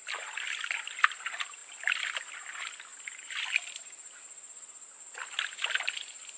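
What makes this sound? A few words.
water splashing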